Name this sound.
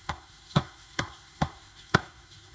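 lotion bottle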